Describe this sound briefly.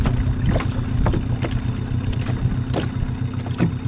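Small outboard motor on an aluminium fishing boat running at low speed, a steady low hum, with irregular light knocks on top; the sound slowly fades out.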